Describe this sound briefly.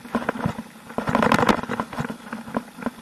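Mountain bike riding down a dirt and root trail.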